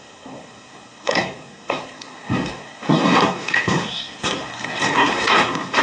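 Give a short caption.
Clicks, knocks and rattles of bar clamps being fitted and tightened onto a scrap board on a metal table saw top, with the wood shifting and tapping against the metal.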